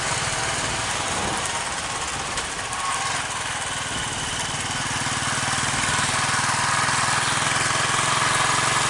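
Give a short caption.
Motorcycle engine running steadily under way.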